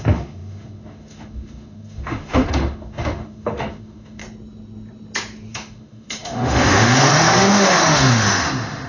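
Vitamix blender running for about three seconds, starting about six seconds in, its pitch rising as the motor speeds up and then falling as it winds down, blending tofu with pesto. A few light knocks come before it.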